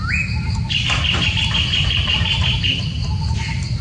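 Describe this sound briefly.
A steady high insect drone runs throughout.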